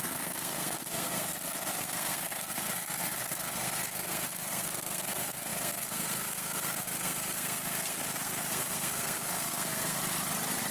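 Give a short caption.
Riding lawn mower engines running hard as the mowers push through deep mud, the engine sound rising and falling unevenly.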